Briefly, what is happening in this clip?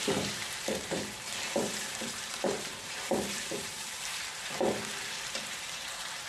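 Small chicken pieces sizzling in hot oil in a pot while a plastic slotted spatula stirs them, with frequent scrapes and knocks of the spatula against the pot.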